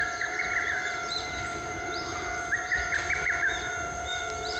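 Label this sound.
lesser cuckoo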